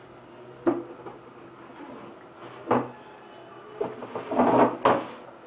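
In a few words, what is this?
knock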